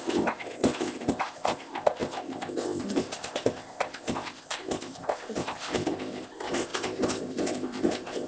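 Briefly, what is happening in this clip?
Pigeons cooing continuously, with flurries of wing flapping and wing slaps from a brooding pigeon beating its wings at an intruder beside its nest.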